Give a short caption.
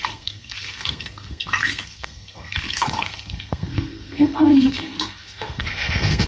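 Water sloshing and splashing in a soapy basin as hands wash a kitten, in short irregular bursts, with a brief word or two of voice.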